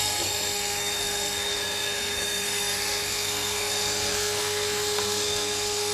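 Radio-controlled model helicopter flying, its motor and rotor head giving a steady high whine. A single sharp click comes just before the end.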